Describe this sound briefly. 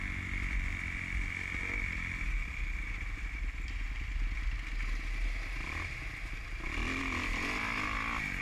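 An off-road vehicle's engine running under throttle while riding a trail, its revs rising and falling again and again.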